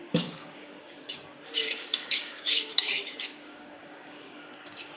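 Stainless-steel idiyappam press being handled and greased inside with oil, its metal parts clinking and scraping in a quick cluster between about two and three and a half seconds in. A single sharp click comes about half a second in.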